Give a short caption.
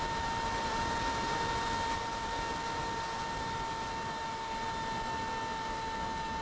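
Turnigy 3900kv brushless electric motor and propeller of a Zagi flying wing, heard from the onboard camera, whining at a steady pitch over rushing wind noise.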